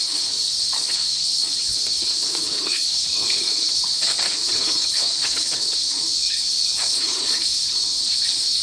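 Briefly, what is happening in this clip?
Steady, high-pitched drone of an insect chorus, with irregular splashing and sloshing of water as an African elephant and her calf move in the shallows of a water hole.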